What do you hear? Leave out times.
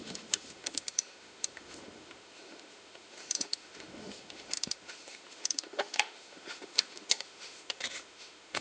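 Socket ratchet wrench clicking in short, irregular runs, with metal tools clinking against fittings on an aircraft engine.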